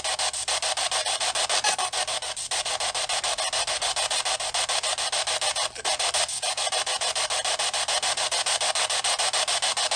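Radio static from a spirit box sweeping through stations, played through a small portable speaker: a steady hiss chopped into rapid, even pulses, with a few brief dips.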